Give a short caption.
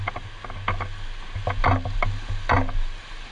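Inflatable kayak running whitewater rapids: a steady rush and low rumble of churning water.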